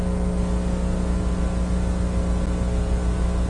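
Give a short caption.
Steady electrical mains hum with hiss, low in level and unchanging.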